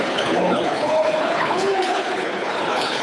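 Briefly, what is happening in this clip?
Live gym sound at a basketball game: crowd and player voices echoing in a large hall, a basketball bouncing on the hardwood floor, and short sneaker squeaks on the court.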